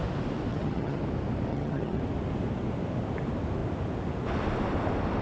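Steady rush of whitewater pouring through a creek rapid. The sound grows brighter and hissier about four and a half seconds in.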